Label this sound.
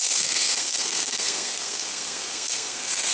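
phone drop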